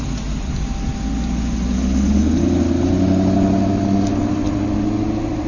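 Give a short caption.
Maserati GranTurismo S's 4.7 V8 exhaust as the car pulls out and accelerates away.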